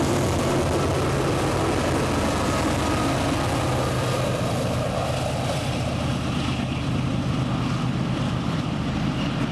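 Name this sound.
freight train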